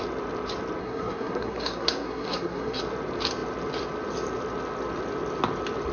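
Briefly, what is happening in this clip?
Thick creamy sauce bubbling and simmering in a cast-iron skillet.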